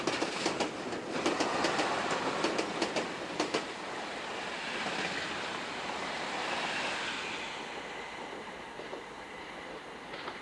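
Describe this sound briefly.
Freight train of hopper wagons rolling past, its wheels clicking rapidly over the rail joints.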